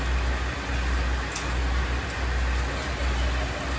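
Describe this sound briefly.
Diesel engine of a KiHa 40 railcar idling while it stands at the platform.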